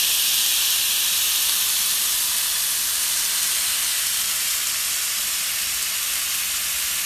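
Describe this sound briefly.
Beef hamburger patties sizzling in a hot ridged grill pan: a steady frying hiss.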